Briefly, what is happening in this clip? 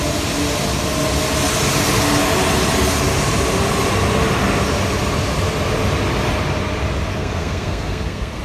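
E4 series Max double-deck Shinkansen pulling away from a platform: the traction motors' whine rises in pitch in several overlapping steps as it accelerates, over a growing rumble and hiss of wheels and passing cars.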